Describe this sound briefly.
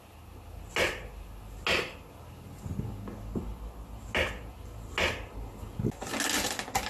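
Kitchen knife chopping a banana against a plastic cutting board.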